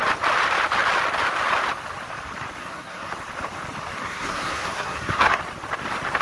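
Wind buffeting the microphone of a phone riding on a moving vehicle, over road and engine noise. An oncoming truck passes with a louder whoosh about five seconds in.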